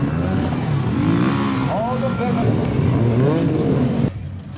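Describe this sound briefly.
Dirt bike engines revving hard, pitch climbing and falling repeatedly as the bikes work over rocky ground, with people's voices mixed in.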